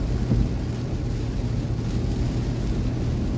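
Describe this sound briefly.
Steady low rumble of a car driving in the rain on a wet road, heard from inside the cabin: engine, tyre and rain noise blended into one even roar.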